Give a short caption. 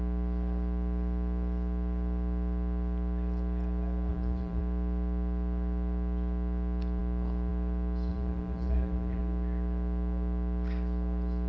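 Loud steady electrical mains hum, a buzz with many overtones, on the recording. Under it, a faint distant voice of someone asking a question off-microphone.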